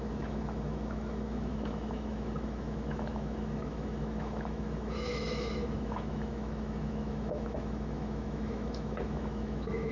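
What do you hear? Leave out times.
Close-miked chewing of food: soft scattered mouth clicks over a steady low hum.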